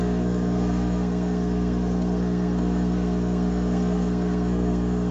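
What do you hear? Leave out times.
Steady electrical mains hum with a buzzy stack of overtones and faint hiss, unchanging throughout; the quiet brushwork on the plastic canoe is not heard over it.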